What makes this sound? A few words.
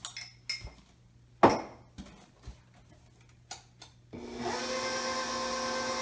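stand mixer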